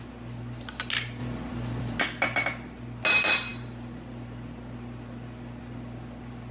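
A metal spoon clinking against dishware. A light click comes first, then a quick run of clinks, then a louder cluster of ringing clinks about three seconds in. A steady low hum runs underneath.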